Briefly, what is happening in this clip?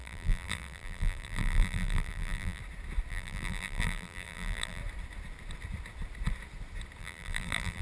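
Handling noise from a GoPro camera strapped to a golden retriever's collar as the dog moves through snow: a low rumble of rubbing and knocking from the mount, with many rapid crackling knocks.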